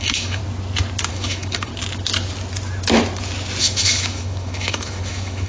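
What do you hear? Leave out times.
Paper and cardstock handled on a tabletop: scattered taps, clicks and short rustles.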